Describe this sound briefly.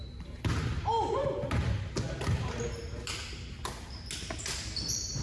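Gymnasium sound of an indoor volleyball game: players' voices echoing in the large hall, with a ball hitting and bouncing on the court floor now and then.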